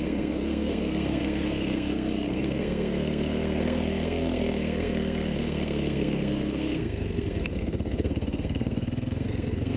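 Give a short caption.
Yamaha WR426F's four-stroke single-cylinder dirt bike engine running under load while climbing a dirt trail, its note rising and falling with the throttle.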